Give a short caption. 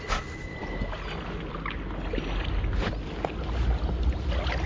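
Kayak paddle strokes dipping, splashing and dripping on flat calm water.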